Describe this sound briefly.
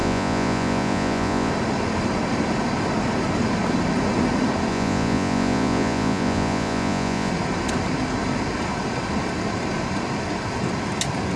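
Steady engine and tyre drone of a car driving, heard from inside the cabin.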